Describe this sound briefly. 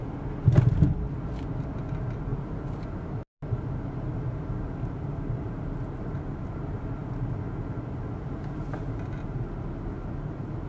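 Road and engine noise of a moving car heard from inside the cabin, a steady low rumble.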